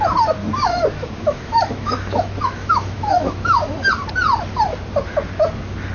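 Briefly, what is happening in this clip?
Three-week-old Standard Poodle puppies whimpering and crying.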